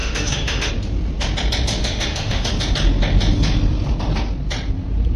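Rapid sharp tapping, several taps a second, in two runs with a short pause between and one last tap near the end, over a steady low rumble.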